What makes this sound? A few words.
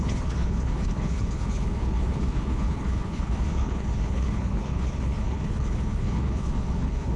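engine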